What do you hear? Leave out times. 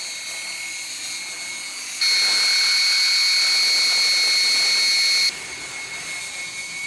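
Radio-controlled Align model helicopter flying, its rotors and motor making a steady high whine.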